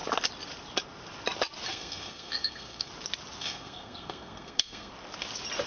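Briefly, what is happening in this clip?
A hand digging tool striking and scraping into packed rubble and trash, with irregular clinks and knocks of loose debris as it is pried loose.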